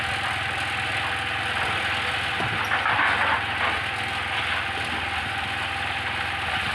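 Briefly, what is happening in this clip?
Portable drum concrete mixer's engine running steadily.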